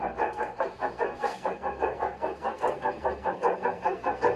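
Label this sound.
model train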